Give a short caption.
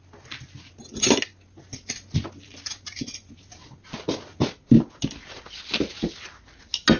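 Glasses, plates and cutlery set down one at a time on a table: scattered clinks and knocks with quiet gaps between.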